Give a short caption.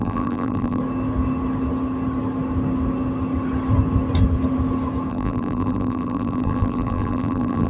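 ADL Enviro400 double-decker bus heard from inside on the move: the engine and driveline drone with a steady whine holding one pitch, over road rumble, with a few brief knocks and rattles from the body.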